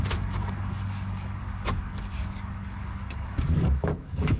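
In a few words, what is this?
plywood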